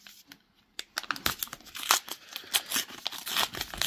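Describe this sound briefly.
Trading-card booster pack wrapper being torn open and crinkled.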